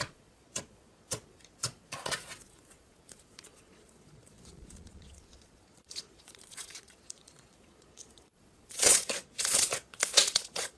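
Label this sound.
slime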